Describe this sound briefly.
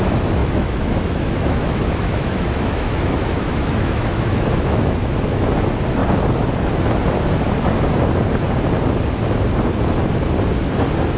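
Wind noise from the airstream of a wingsuit flight blasting over a body-mounted camera's microphone: a loud, steady rushing, heaviest in the low end.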